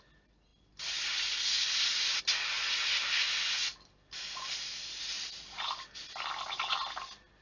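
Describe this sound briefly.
Small gravity-feed paint spray gun hissing with compressed air in three bursts as the dark green coat is sprayed, the third burst uneven and sputtering.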